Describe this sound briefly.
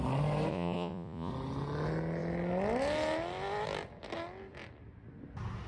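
Chevrolet Corvette V8 engines accelerating away one car after another, each exhaust note rising in pitch as it revs up through the gears.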